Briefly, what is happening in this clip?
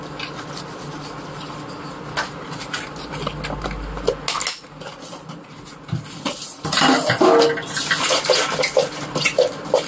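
Dishes being washed by hand at a kitchen sink.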